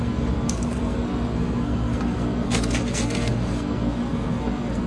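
Steady low mechanical hum with a few held tones, and a brief crackle of handled paper or wrapping about two and a half seconds in.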